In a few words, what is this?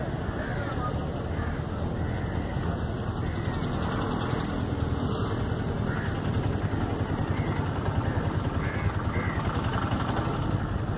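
outdoor ambience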